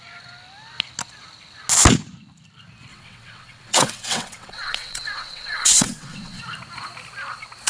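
Homemade bottle firecrackers going off: three sharp bangs about two seconds apart, the first the loudest, with a few smaller pops between them.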